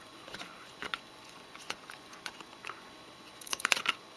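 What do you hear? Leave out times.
Sable Shetland Sheepdog puppy chewing and gnawing a large rawhide bone: irregular crunching and clicking bites, with a few louder spells of crunching.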